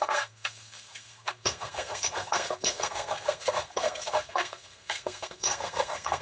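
Wooden rolling pin rolling out floured dough on a wooden board: irregular knocks and rubbing strokes as the pin is pushed back and forth, with a short pause about half a second in.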